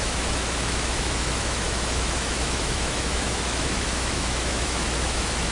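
Steady hiss of background noise with a low hum underneath, unchanging throughout, with no distinct events.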